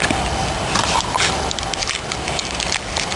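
Scattered light metallic clicks and clinks of a Stihl chainsaw's saw chain and guide bar being handled and worked loose on the saw body.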